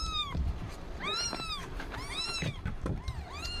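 Newborn Himalayan kittens mewing: about five short, high-pitched calls, each rising and falling in pitch, two of them overlapping near the middle.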